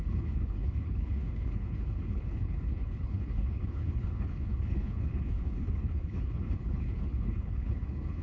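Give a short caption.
Steady cabin noise of a Boeing 737-800 in flight, a low rumble of airflow and CFM56-7B engines with a faint steady whine above it.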